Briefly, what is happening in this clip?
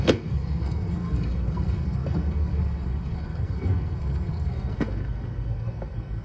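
Kitchen handling sounds over a steady low rumble: gourd cubes going into a pot of broth and a metal ladle stirring in an aluminium pot.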